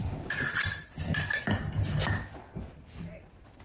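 Metal spoon clinking and scraping against a metal measuring cup while scooping soft butter. About six light clinks fall in the first two and a half seconds, some with a brief metallic ring.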